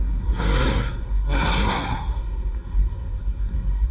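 A woman breathing audibly twice, two breathy rushes of air each under a second long, about a second apart.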